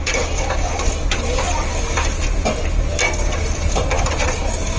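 A spoon stirring green agar jelly mixture in a stainless steel pot, with irregular light clicks and scrapes against the pot, one or two a second. A steady low hum lies underneath.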